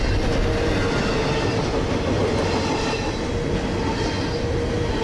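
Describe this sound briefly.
Freight train's intermodal cars rolling past close by: a steady rumble of steel wheels on rail.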